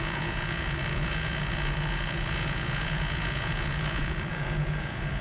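Laboratory machinery running with a steady low hum and a broad hiss.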